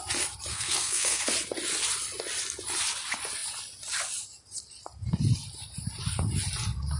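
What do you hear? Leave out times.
Footsteps crunching and rustling through dry leaves and dead grass, with irregular crackles from the walking.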